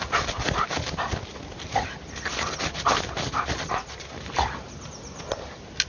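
A dog nosing and pawing in deep snow: faint, irregular short sounds of breathing and snow crunching that die away about four and a half seconds in.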